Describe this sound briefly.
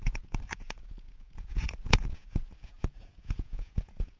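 Handling noise on a GoPro HERO camera being turned around and remounted: fingers rubbing, scraping and knocking on its housing in irregular clicks.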